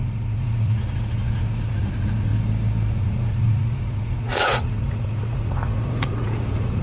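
A person sneezes once, a short loud burst about four and a half seconds in, over a low steady hum.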